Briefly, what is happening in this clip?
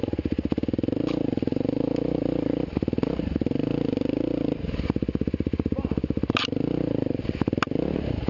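Husqvarna TE511 dirt bike's single-cylinder four-stroke engine running under constantly changing throttle, its note rising and falling. A few sharp knocks and clatter cut through it.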